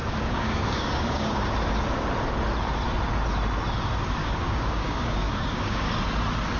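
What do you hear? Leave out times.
City street traffic.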